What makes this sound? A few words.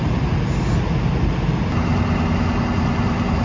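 fire truck engine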